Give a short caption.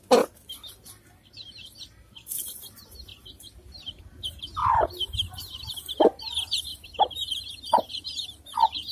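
Chicks cheeping constantly in a high chatter while a dust-bathing hen gives short low clucks now and then, in two clusters.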